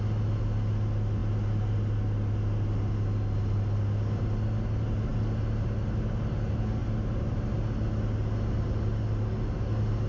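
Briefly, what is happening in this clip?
Cessna 180's six-cylinder Continental O-470 engine and propeller droning steadily on final approach to landing.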